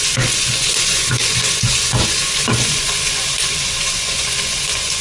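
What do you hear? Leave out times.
Onions and shallot sizzling in butter in a Cookeo multicooker's bowl on browning mode: a steady soft hiss with scattered crackles and pops.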